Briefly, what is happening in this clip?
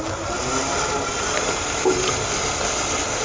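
Electric drive motor and gearbox of an RC Zetros 6x6 truck whining faintly under the load of a lowboy trailer carrying a model dozer, the pitch wavering with the throttle.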